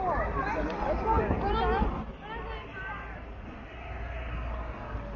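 Chatter of several people talking nearby, voices overlapping and loudest in the first half, over a steady low rumble.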